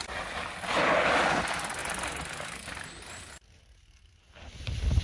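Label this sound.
bike tyres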